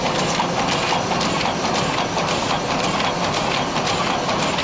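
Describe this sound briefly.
Mitsubishi six-colour sheetfed offset printing press running: a steady mechanical clatter with rapid, regular ticking as sheets are fed through.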